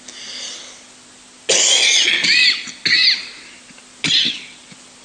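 A man coughing four times into his hand in quick succession, the first cough the loudest, after a faint breath in.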